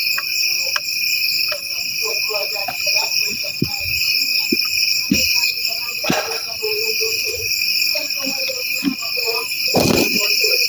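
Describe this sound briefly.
A steady night chorus of crickets, with irregular knocks and scrapes of a wooden stirring stick against a metal pot as stiff ugali is stirred over a fire.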